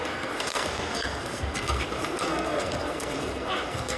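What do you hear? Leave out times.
Badminton rackets striking a shuttlecock in a long rally: sharp cracks at irregular intervals, with arena crowd noise rising and falling behind them.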